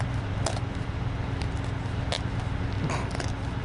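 A steady low hum with light clicks and crackles scattered through it, from a small cardboard box being handled.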